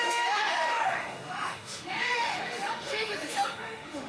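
Several children's voices talking and calling out over one another, with one voice held on a long note during the first second.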